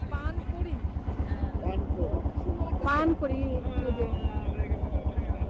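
A river boat's engine running with a low, fast, even beat, with a few people's voices over it.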